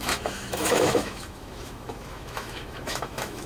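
Hands handling potted mustard greens: a brief, loud rustling crunch about a second in, with a few light knocks and clicks around it.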